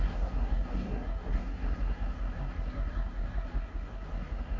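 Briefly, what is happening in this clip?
Diesel locomotive engine running with a deep, steady throb as the locomotive pulls away, fading slightly.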